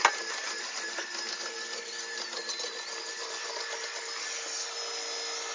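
Tineco Floor One S3 cordless wet-dry vacuum running in auto mode: a steady motor whirr with a high whine that steps up and down in pitch a few times. It starts abruptly just after the beginning.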